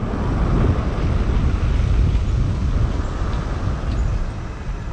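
Steady rumble of wind on the microphone mixed with road noise, as from riding along.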